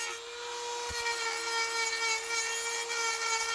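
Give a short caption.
Dremel 4300 rotary tool running at high speed with a Manpa cutter carving into Arbutus wood. The motor's whine wavers and dips in pitch as the cutter bites, with two spells of rapid pulsing.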